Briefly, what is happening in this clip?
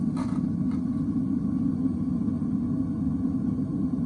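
Gas burner of a Devil Forge melting furnace running steadily with a loud, even low rumble while it heats a crucible of aluminum.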